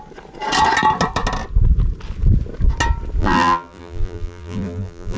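Metal skimmer clinking and scraping against an enamel pot of soup as it is stirred, in two ringing clattery bursts, about a second in and again about three seconds in.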